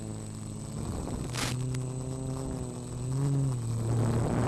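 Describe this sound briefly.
F330 quadcopter's four Turnigy SK3 brushless motors spinning 8045 propellers, a steady buzzing hum whose pitch sags and climbs as the throttle changes.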